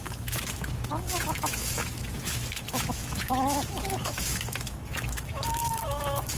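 Backyard chickens clucking softly while feeding, a few short calls, over many quick clicks of beaks pecking at water hyacinth leaves.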